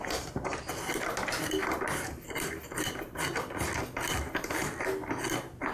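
Plastic bump head knob and spool of a Ryobi 132R string trimmer being turned and fitted onto the shaft by hand: irregular light plastic clicks and rubbing.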